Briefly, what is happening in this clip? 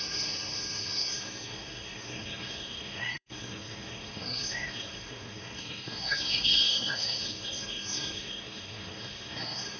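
Outdoor ambience with birds chirping.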